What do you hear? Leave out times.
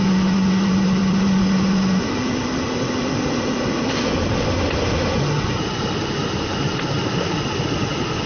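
A CNC milling machine's spindle cuts into an aluminium plate with a chamfer mill and counterbore cutter, a steady machine whine with hiss.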